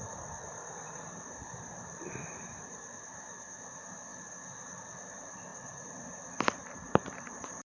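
Night insects, crickets most likely, chirping in a steady high-pitched drone. Two sharp clicks near the end, then the sound cuts off suddenly.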